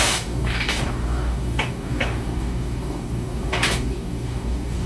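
Handling noises from an open glass pickle jar: a short rustling swish at the start, then a few short clicks and knocks as fingers reach into the jar for a pickle chip, over a steady low hum.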